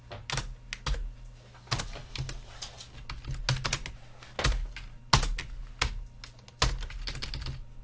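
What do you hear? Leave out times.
Computer keyboard being typed on in irregular runs of keystrokes.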